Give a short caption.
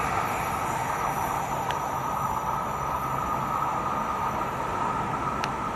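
An InterCity train, an Sr2 electric locomotive hauling double-deck passenger coaches, passes at speed.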